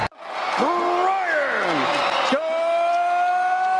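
A ring announcer's voice stretches words into long, drawn-out calls over a cheering arena crowd. The last call is one held note, rising slightly in pitch for about two seconds, as the fight's result is announced.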